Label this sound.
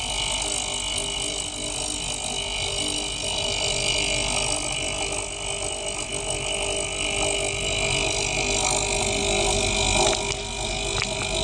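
ultrasonic cleaner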